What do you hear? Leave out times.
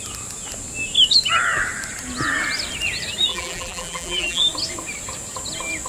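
Several wild birds chirping and calling in short notes over a steady high-pitched drone.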